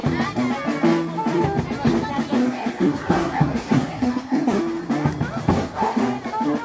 Sevilla, Provinz Sevilla, Spanien - Sevilla, street parade
At a street parade during Big Bang Festival Sevilla. The sound of the belgium street orchestra Hop Frog performing in the public space.
international city sounds - topographic field recordings and social ambiences
Sevilla, Spain